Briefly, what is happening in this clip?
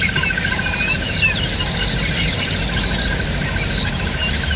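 Bushveld evening chorus: many birds chirping and calling.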